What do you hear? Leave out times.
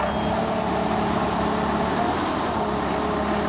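John Deere tractor's diesel engine idling steadily just after being started.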